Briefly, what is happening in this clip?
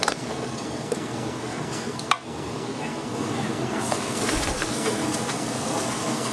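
Chicken deep-frying in a cauldron of hot oil.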